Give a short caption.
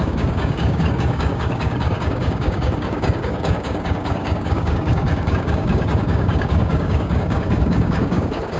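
Single-cylinder stationary diesel engine running steadily with a rapid chug, driving a sugarcane crusher's rollers through a flywheel and belt as cane is fed in.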